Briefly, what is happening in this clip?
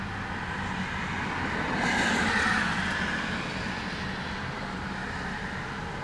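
Road traffic.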